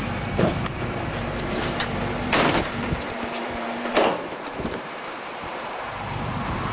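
Norba RL200 rear-loader garbage truck's hydraulic packer running through a compaction cycle: a steady mechanical hum with a held whine, and three metallic clanks as the packer plate moves, the last as the whine cuts off about four seconds in.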